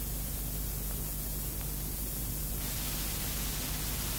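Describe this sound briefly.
Steady analogue static hiss with a low, steady hum beneath it.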